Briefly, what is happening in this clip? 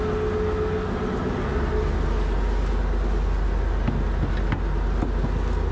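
Fishing boat's engine running steadily, heavy at the low end.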